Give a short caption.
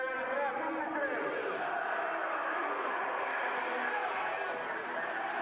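Football stadium crowd cheering and chanting in celebration of a goal, a steady din of many voices.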